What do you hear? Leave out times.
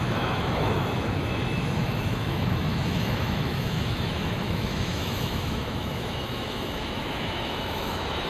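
Boeing 787-9's GE turbofan engines running at low power as the airliner rolls along the runway and taxis: a steady jet rumble with a faint high whine.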